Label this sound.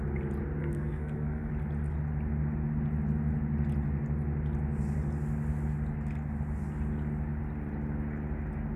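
engine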